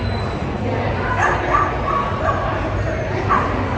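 A dog barking in short, high yips, several times from about a second in, the way an agility dog barks while running a course.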